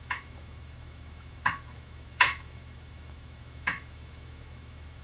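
Four faint, sharp clicks spread over about four seconds, the third the loudest: metal multimeter probe tips tapping onto and shifting between an amplifier's capacitor terminals while they are checked for leftover charge.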